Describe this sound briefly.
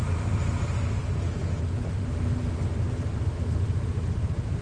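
Caterpillar 3208 V8 turbodiesel of a 1987 Ford C8000 fire engine running as the truck drives along, heard from inside the cab: a steady low drone.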